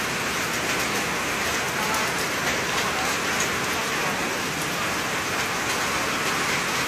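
Heavy rain pouring onto floodwater in a street, a steady dense hiss. Just before the end the rain hiss cuts off abruptly and a duller, quieter noise takes its place.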